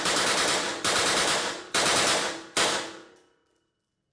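Submachine gun firing on full auto in short back-to-back bursts, a rapid rattle of shots with new bursts starting roughly every second. The shots ring off the concrete-block walls of an indoor range. The last burst, just under three seconds in, is short, and its ring dies away to silence.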